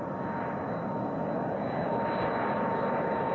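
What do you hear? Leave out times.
Tupolev Tu-134UBL jet on landing approach, its two rear-mounted turbofan engines giving a broad rumbling jet noise that grows steadily louder. Over it a high engine whine slowly drops in pitch as the jet passes.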